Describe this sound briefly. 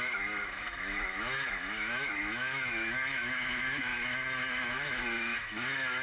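Honda CR250 two-stroke dirt bike engine pulling hard up a steep climb, its pitch rising and falling with the throttle.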